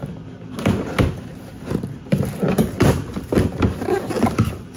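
Cardboard toy box being handled and shifted about, giving a series of light, irregular knocks and taps.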